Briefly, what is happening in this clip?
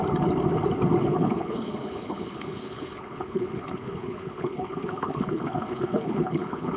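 Scuba diver breathing through a regulator underwater.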